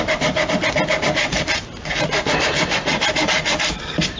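Emery cloth rubbed by hand over a plastic snowblower gas tank, sanding around a cut slit in quick back-and-forth strokes, about seven a second. It is roughing up the plastic so super glue will stick. The strokes break off briefly about two seconds in and stop near the end, followed by a couple of light knocks.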